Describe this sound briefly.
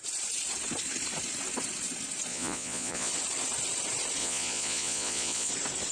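Clothes being washed by hand in plastic buckets: wet cloth squelching and being squeezed, with water splashing and dripping in uneven spells.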